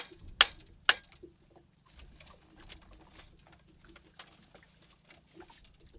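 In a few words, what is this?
bamboo splitting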